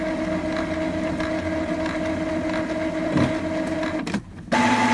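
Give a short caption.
Epson L3150 ink-tank printer's internal motor running during a power cleaning cycle.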